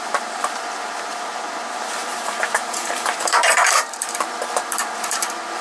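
Light metallic clicks and taps as a band saw's rip fence is fitted onto its aluminium support rail, with one short scraping slide of the fence along the rail a little past halfway.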